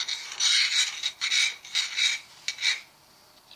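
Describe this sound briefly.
A fork scraping and rubbing through a dry breadcrumb-and-flour coating mix in a bowl.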